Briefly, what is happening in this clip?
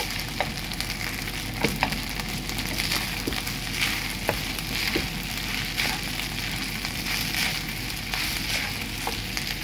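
Rice and vegetables sizzling as they fry in a non-stick pan, with the steady hiss broken by short scrapes and taps of a wooden spatula stirring and turning the rice.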